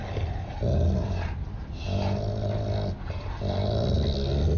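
Two Cane Corso dogs growling in a few low, drawn-out stretches while tugging on a rope toy: play growling during a tug-of-war game.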